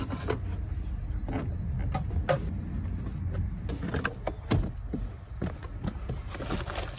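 Plastic door sill trim and its clips being handled at a car's door opening: scattered clicks and knocks over a low rumble, with two sharp clicks about two seconds in and again about four and a half seconds in.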